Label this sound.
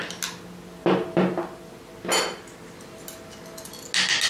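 metal brackets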